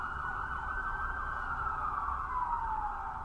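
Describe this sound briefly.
Emergency vehicle sirens wailing, at least two overlapping, their pitch sliding slowly down and back up.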